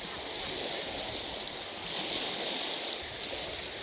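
Sea washing gently on the shore, a soft steady hiss that swells a little about two seconds in.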